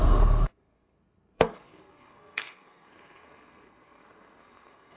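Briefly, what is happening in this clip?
Cockpit recording of a light aircraft on approach.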